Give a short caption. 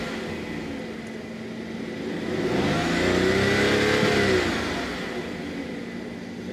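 2014 Rolls-Royce Wraith's twin-turbo V12 idling between about a dozen quick free revs, mostly in pairs and threes, each rising and falling back to idle.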